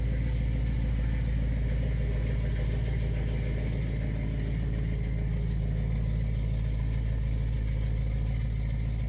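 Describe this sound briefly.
1971 Chevrolet C20 pickup's engine running at idle.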